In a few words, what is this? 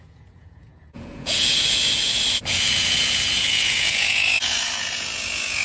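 power tool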